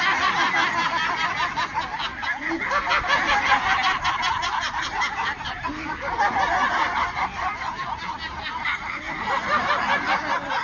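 A large group of men, women and children laughing together on cue, many voices chuckling at once in a laughter yoga exercise.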